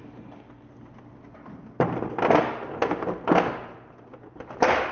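Plastic housing of a mini-split indoor unit scraping and knocking against the wall and its steel mounting plate as it is hung, in about five short rasping strokes starting about one and a half seconds in.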